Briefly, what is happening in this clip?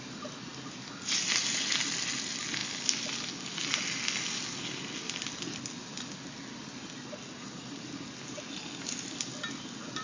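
Crab sticks coated in beaten egg frying in oil in a nonstick pan, with a steady sizzle and a few sharp clicks of utensils.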